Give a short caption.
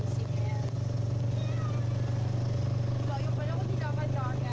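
Motorcycle engine of a tricycle heard from inside its sidecar, running with a loud, steady low hum.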